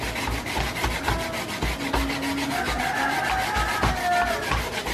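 Albacore flesh being crushed and rubbed with a stone on a plastic cutting board to shred it fine, a steady rhythmic scraping of about four strokes a second.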